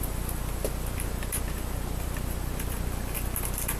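Steady low electrical hum on the recording, with a few light sharp clicks as hands handle the laptop's plastic case and small screws: once about one and a half seconds in, and twice close together near the end.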